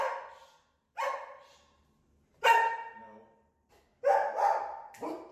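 Belgian Malinois dogs barking in an excited frenzy at the front door, the alarm barking that the doorbell sets off. About seven loud, sharp barks come in quick pairs and singles with short gaps between.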